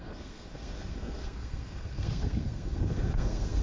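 Wind rumbling on the microphone in a small boat on open water, with a single sharp knock about three seconds in.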